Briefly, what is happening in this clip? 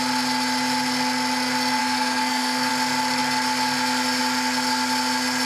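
CNC machining-centre spindle running steadily as its carving bit cuts into a marble slab under coolant water: a constant whine over a hiss of cutting.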